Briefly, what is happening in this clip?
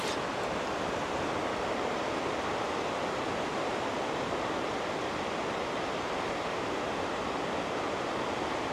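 Steady wash of low surf on a flat sandy beach, an even rushing hiss.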